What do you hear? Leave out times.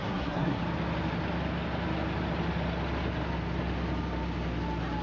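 Lorry engines running: a steady engine drone with a low rumble.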